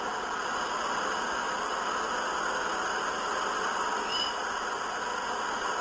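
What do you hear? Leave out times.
Hair dryer running steadily, a constant rush of blown air.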